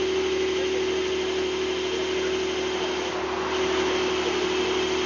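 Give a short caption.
A car engine running steadily at idle, a constant drone holding one pitch without revving.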